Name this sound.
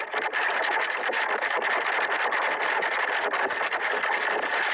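noise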